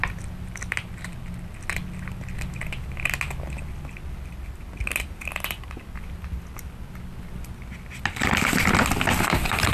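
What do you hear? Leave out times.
Crinkling of a plastic dry-cat-food bag being handled and shaken, in three bursts.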